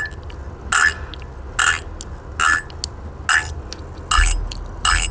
Sound effects > Objects / House appliances
TOONBoing-Blue Snowball Microphone, CU Jaw Harp Boinks, Comical Water Drips Nicholas Judy TDC
Jews harp boinks. Comical water drips.